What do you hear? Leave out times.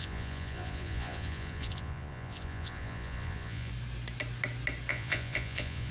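Sharp metal clicks of a fine steel setting tool on the pavé seats of a cast metal pendant.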